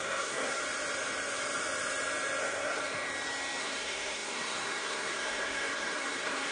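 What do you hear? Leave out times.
Handheld heat gun running.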